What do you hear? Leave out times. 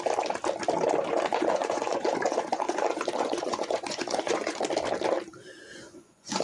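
Air blown through a straw into a cup of dish-soap water, a fast crackling bubbling as foam builds up. It comes in three long blows.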